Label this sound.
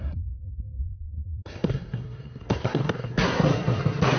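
firework cake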